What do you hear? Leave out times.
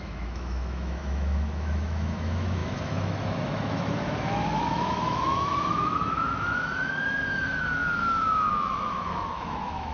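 Fire engine heading out on a call: a heavy engine rumble.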